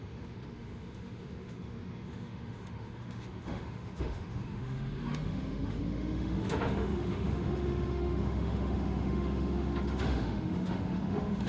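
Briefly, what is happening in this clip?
Mack LE rear-loader garbage truck's diesel engine idling.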